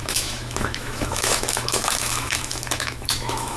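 Plastic candy wrapper being handled and crinkled, an irregular run of quick crackles.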